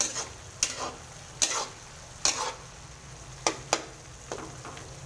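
A utensil stirring pork mince in tomato sauce in a wok: about eight sharp scrapes and clinks against the pan, unevenly spaced, over a faint sizzle from the cooking meat.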